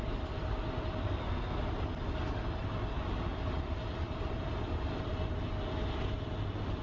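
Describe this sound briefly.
School bus cruising at highway speed, heard from the driver's seat: steady engine and road noise with a strong low rumble and a constant mid-pitched whine.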